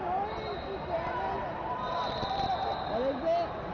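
Indistinct overlapping voices of spectators and wrestlers in a large sports hall, with a few dull thuds mixed in.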